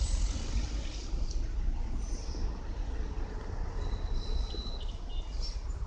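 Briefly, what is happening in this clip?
Outdoor street ambience.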